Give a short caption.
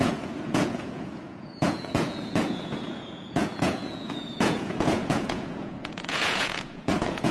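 Fireworks going off: a rapid, irregular string of sharp bangs over crackling.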